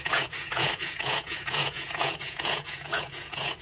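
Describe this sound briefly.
Manual food chopper being worked over and over.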